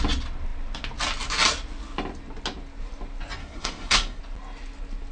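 Retort sauce pouch being torn open and handled: a run of sharp crinkles and rustles, loudest about one and a half seconds in and again about four seconds in.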